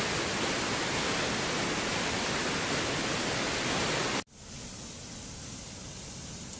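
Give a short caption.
Rushing water of waterfalls cascading over rock, a steady dense hiss in several spliced takes.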